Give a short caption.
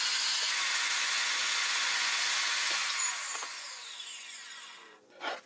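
Table saw running steadily.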